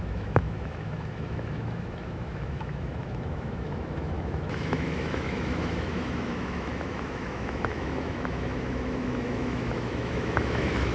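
Rain drops splashing into a puddle, with a few sharp drip clicks over a low rumble. About four and a half seconds in it changes to traffic on a rain-soaked street: cars passing with tyres hissing on wet asphalt and engines running.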